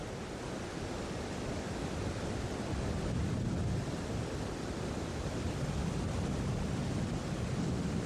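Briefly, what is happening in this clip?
Wind buffeting the camera microphone in uneven low gusts over a steady rushing noise.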